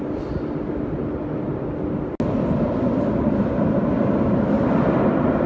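Metro train running in the station, a steady low rumble. There is an abrupt cut a little over two seconds in, after which the rumble is louder and keeps building.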